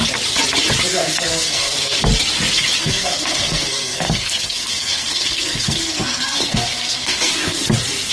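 Boiled eggs sizzling in hot oil in a metal pan, with a spatula clinking and scraping against the pan every second or so as they are stirred.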